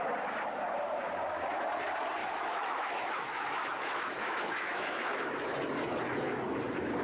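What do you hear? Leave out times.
The single Rolls-Royce Spey turbofan of an AMX light attack jet, heard loud and steady as the jet flies a display pass.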